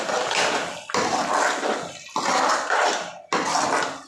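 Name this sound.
spoon and pot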